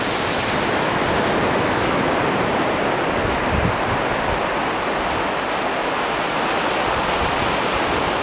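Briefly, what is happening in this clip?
Small waves washing up over a sandy beach: a steady rush of surf and foaming water.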